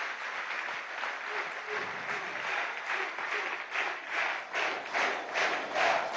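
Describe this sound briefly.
Audience applauding.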